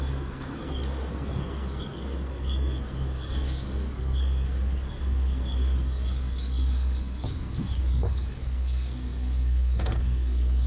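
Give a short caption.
Outdoor ambience: a low rumble with small birds chirping faintly throughout.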